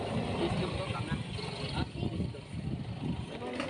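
Busy street ambience: a vehicle engine running close by under background chatter of people talking, with a couple of short clicks.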